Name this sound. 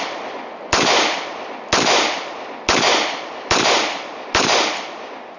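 pistol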